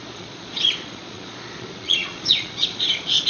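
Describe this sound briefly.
A bird singing in phrases of fast, repeated high chirps.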